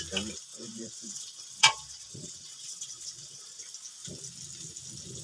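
Food sizzling in oil in a wok over a wood fire, with a clatter as food goes into the pan at the start and a single sharp knock about one and a half seconds in. Near the end comes a low rush of breath, someone blowing on the fire to keep it burning.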